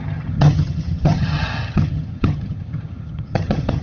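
Aerial firework shells bursting. A heavy boom about half a second in and another just after a second, the second followed by a crackling hiss. More bangs follow, then a quick run of sharp cracks near the end.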